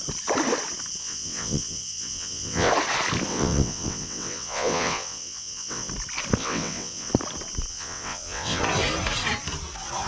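A hooked barramundi thrashing at the water surface beside an inflatable boat as it is netted: bursts of splashing, the longest near the end as the fish is scooped up in a landing net.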